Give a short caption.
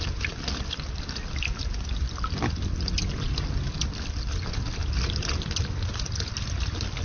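Water running and trickling in a small garden stream, a steady flow throughout.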